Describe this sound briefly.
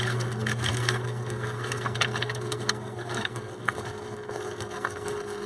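Dwarf hamsters crunching food and shuffling in wood shavings around a metal bowl: a stream of small irregular clicks and crackles, busier at times. A steady low hum runs underneath.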